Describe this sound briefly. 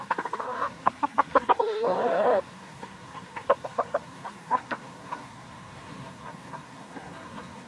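Backyard flock of Polish and dark Brahma chickens clucking, with short calls scattered throughout.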